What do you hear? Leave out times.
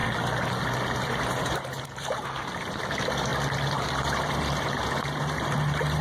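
Steady trickling and splashing of water from a koi pond's filter return, which has just been cleaned and is running.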